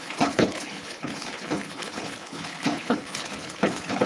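Metal masher pressing and scraping through wet grated carrots cooking in milk in a steel pan: irregular soft knocks and scrapes about twice a second over a steady hiss.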